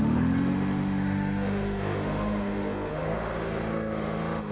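ATV engine revving up over the first half second, then held at high revs with the pitch wavering slightly.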